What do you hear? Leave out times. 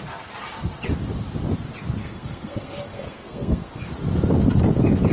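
Knocks and clatter of a wooden board and fittings being handled on a benchtop table saw that is not running, because it has no power.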